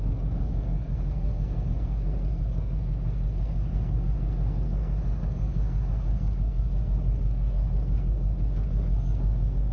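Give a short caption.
Steady, loud low engine rumble with a fast even pulse, unchanging throughout.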